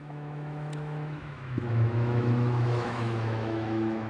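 A motor or engine running with a steady low hum. About two seconds in it drops in pitch and gets louder, then holds.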